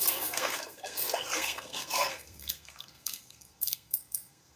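A spoon stirring thin rasam in a pan as salt is stirred in: the liquid sloshes and swirls and the spoon scrapes the pan. After about two seconds it eases off to a few light clicks.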